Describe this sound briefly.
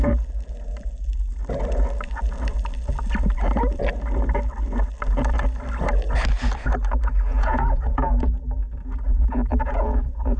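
Muffled underwater sound through a camera housing mounted on a speargun: a steady low rumble of water moving past, with many small clicks and knocks from the gun and its shooting line being handled.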